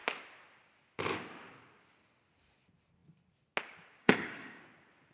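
Profi Line 8.10 20-shot firework battery of golden horse-tail bouquets firing five shots: a quick pair, a single about a second later, then another quick pair after a pause of over two seconds. Each is a sharp report that dies away over about a second, and the last is the loudest.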